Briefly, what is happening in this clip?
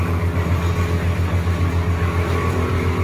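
Wood chipper running steadily at working speed.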